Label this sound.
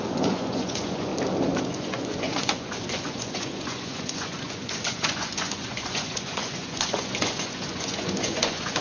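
rain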